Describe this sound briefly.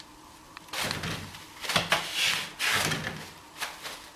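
Toilet paper rustling and the roll turning on its holder as a kitten paws and tugs at it, in a series of short scratchy bursts.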